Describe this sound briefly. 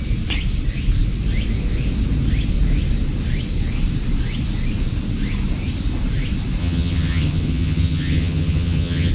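Outdoor ambience: a steady high-pitched drone of insects with many short chirps, over a continuous low rumble on the microphone.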